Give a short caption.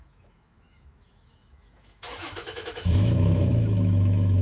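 Toyota Tacoma's 3.5 L V6, through an MBRP side-exit dual exhaust, cold-started.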